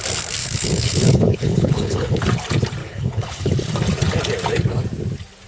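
Wind buffeting the microphone over water sloshing against a boat's hull, with a brighter rush of hiss in the first second or so and a quieter lull near the end.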